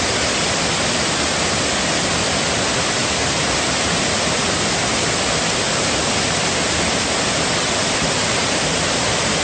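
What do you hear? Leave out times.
Water rushing and splashing over shallow rock cascades of a forest waterfall: a loud, steady roar of white water.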